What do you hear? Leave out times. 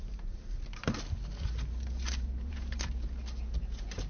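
Inside a car: a steady low engine hum with scattered sharp clicks and rustles of handling, claws and paws on the wheel, or keys.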